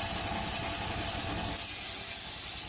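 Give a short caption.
A band sawmill cuts a palm log, with the saw and the small stationary engine that drives it running steadily.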